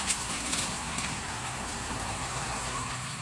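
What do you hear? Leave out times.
Self-loading concrete mixer truck's diesel engine running as the truck moves, its pitch rising and falling a few times.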